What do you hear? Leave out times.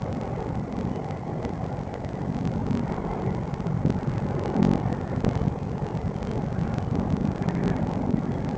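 Motorcycle riding at low speed: steady engine and road noise picked up by a camera mounted on the bike, with other motorcycles running close ahead.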